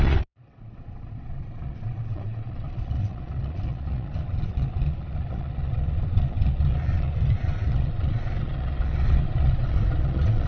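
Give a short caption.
John Deere 5050D tractor's three-cylinder diesel engine running under load as it pulls a trailer loaded with mud.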